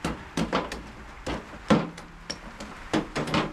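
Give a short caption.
Irregular knocks and clatter of hard objects being handled: many short, sharp strikes with no steady rhythm.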